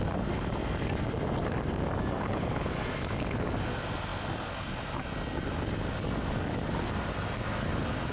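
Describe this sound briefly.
Steady wind rush on the microphone of a phone mounted on a moving motorcycle, with engine and road noise underneath.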